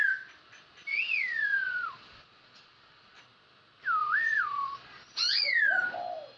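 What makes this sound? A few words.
laughingthrush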